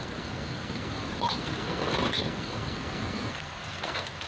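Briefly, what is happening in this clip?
Food sizzling in a hot wok as it is stir-fried, with a metal spatula clicking and scraping against the wok.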